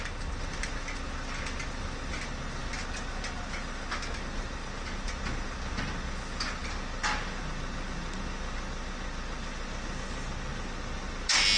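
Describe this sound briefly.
Light clicks and clinks of tools being handled in a tray, over a steady low rumble.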